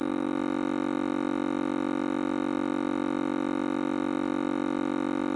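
A steady, unchanging low drone tone with many overtones, holding the same pitch and loudness throughout.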